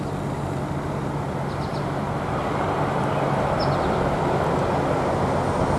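Diesel locomotives of an approaching freight train, a steady low rumble and engine hum that slowly grows louder.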